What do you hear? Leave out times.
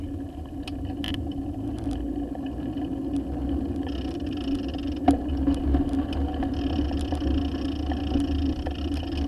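A bicycle rolling along an asphalt road, heard through a camera mounted on the bike.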